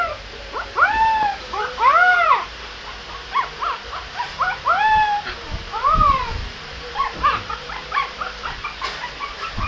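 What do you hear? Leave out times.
Shih tzu puppy howling in a string of short, high cries that rise and fall in pitch.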